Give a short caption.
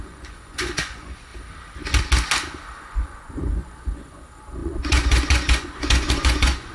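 Airsoft rifle firing in short bursts of rapid shots.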